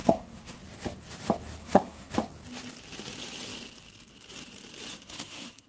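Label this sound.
mortar and pestle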